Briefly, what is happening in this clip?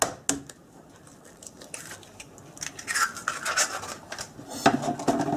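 An egg cracked on the edge of a plastic mixing bowl and dropped onto minced meat.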